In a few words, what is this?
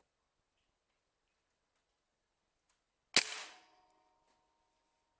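air rifle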